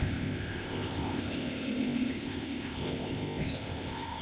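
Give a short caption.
Trenitalia Frecciargento electric passenger train passing close by at speed.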